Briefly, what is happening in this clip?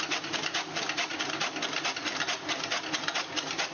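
Powered flywheel chaff cutter chopping green fodder grass: a rapid, even clatter of the cutting blades that keeps up steadily.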